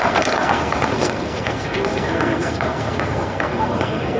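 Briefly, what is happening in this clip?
Crowd of spectators chatting around a tennis court, a steady murmur of overlapping voices.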